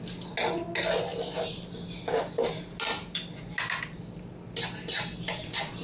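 A metal utensil stirring a sauce in a cooking pan, with irregular clinks and scrapes against the pan.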